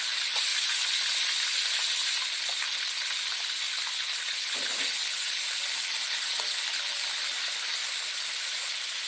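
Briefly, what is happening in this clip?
Whole fish deep-frying in hot oil in an aluminium wok, a steady sizzle with small crackles and spits.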